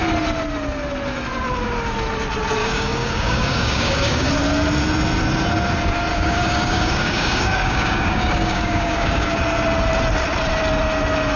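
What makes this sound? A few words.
electric motorbike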